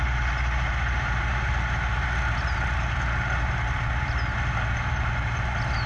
Soundscapes > Nature
Drilling next door 09/02/2021
Attempt to drill for new water next door